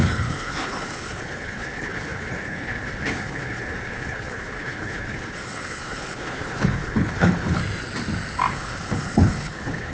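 Dry-erase marker writing on a whiteboard: a run of short, faint strokes in the last few seconds over a low steady background tone. The first several seconds are near quiet.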